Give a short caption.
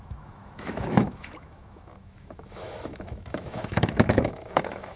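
Knocks and thumps of gear handled against a Hobie Pro Angler 14 fishing kayak as the angler shifts about in it.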